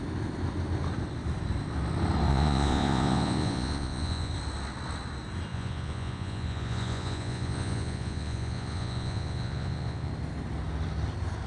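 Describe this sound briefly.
Blade Nano CP S micro collective-pitch RC helicopter in flight.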